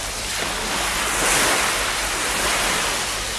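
Sea waves washing on the shore: a steady rush of surf that swells slightly in the middle.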